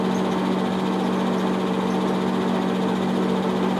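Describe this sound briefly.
A 70-year-old 8 mm film projector running: a steady motor and fan hum, unchanging in level.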